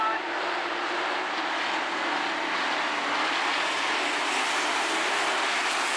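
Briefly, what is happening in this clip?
A pack of dirt modified race cars running at racing speed around a dirt oval, their V8 engines blending into one loud, steady din.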